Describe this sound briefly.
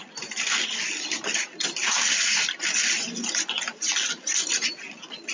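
Flat plastic craft wire strips being handled and knotted close up: rapid clicking and crackling as the strips bend and snap against each other.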